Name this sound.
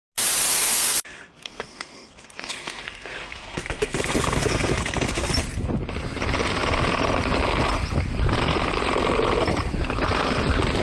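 mountain bike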